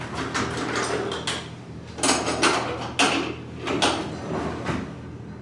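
Metal clicks and clanks from the stainless-steel lid of a top-loading ceramics kiln being unlatched and lifted open: a few light clicks, then four louder clanks about half a second apart in the middle.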